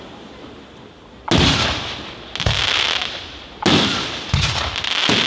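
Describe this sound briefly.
Aerial fireworks bursting: a series of sharp bangs, each trailing off in a fading hiss.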